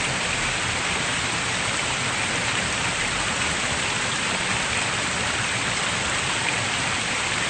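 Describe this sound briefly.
Steady rain, an even hiss with no breaks.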